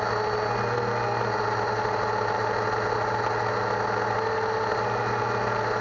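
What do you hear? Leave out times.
Cheerson CX-20 quadcopter's brushless motors and propellers running steadily in flight, heard from the camera on board.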